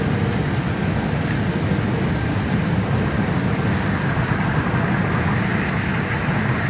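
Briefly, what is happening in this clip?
Seaweed washing machine running.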